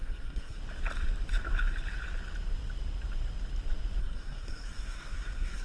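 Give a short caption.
Small waves lapping against a plastic kayak hull, with a low rumble of wind on the microphone.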